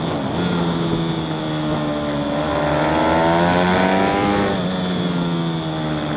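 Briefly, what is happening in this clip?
Motorcycle engine at speed on a track, repeatedly revving up in pitch as it accelerates out of corners and dropping back as it slows for the next, heard from onboard.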